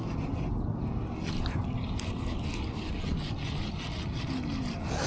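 A baitcasting reel on a light BFS rod being cranked, its gears turning with a run of small mechanical clicks.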